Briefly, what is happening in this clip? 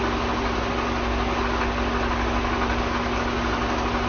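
Steady hum of an electric room fan running, with a constant low tone and a light hiss.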